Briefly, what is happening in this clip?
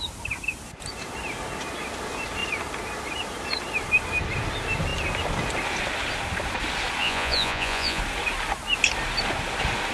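Bush ambience of many birds chirping, with short quick rising and falling calls over a steady background hiss.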